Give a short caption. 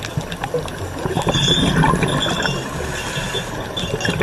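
Underwater sound of scuba divers' exhaled bubbles bubbling and gurgling.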